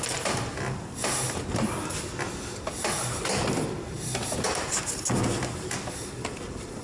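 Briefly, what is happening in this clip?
Coiled white plastic water pipe being straightened by hand, pulled across the edge of a wooden board. Irregular knocks, rubs and scrapes.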